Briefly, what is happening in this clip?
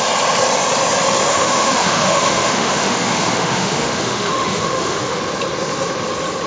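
1.5-inch scale live steam locomotives running on 7.5-inch gauge track.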